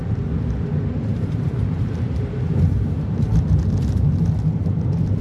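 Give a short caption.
Steady low rumble of a car driving at highway speed, heard from inside the cabin: engine and tyre noise on a wet, snowy road, with faint scattered ticks.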